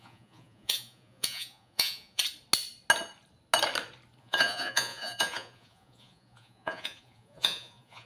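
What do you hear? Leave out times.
Metal utensil stirring a mayonnaise-dressed cucumber and onion salad in a glass bowl, clinking sharply against the glass again and again at an uneven pace, with a couple of short pauses.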